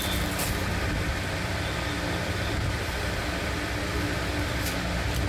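Steady low mechanical hum, with a few faint rustles as a cloth suit is unfolded out of its plastic packaging.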